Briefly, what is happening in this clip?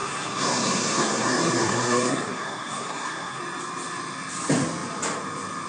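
Automatic mop-making machinery running.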